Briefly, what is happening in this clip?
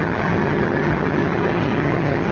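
Steady low engine drone under a constant rush of wind and sea noise.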